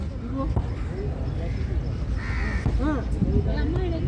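A volleyball being struck, two sharp smacks about two seconds apart, the first and louder one under a second in, with faint voices around.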